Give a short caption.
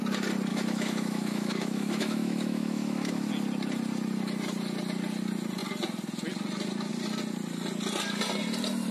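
Hero Splendor motorcycle's single-cylinder four-stroke engine running under load as it drags a rear-mounted soil-levelling blade and tines through loose earth.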